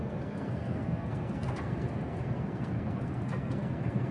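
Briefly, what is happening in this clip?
HGV container lorry's diesel engine and tyres drone steadily while driving on an open road, heard from inside the cab.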